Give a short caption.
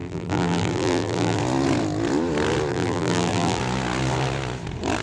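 Motocross motorcycle engines revving up and down over and over as the bikes are ridden round a sand track, the engine pitch repeatedly rising and falling with the throttle.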